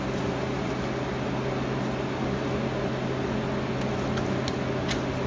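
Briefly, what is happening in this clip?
Hands rolling sticky whole-barley bread dough into balls: faint, irregular soft squishing and small clicks, over a steady low hum.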